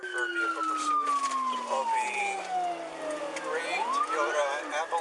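Police car siren in a slow wail, falling steadily in pitch for about four seconds and then sweeping back up, picked up by the dashcam of the squad car in pursuit.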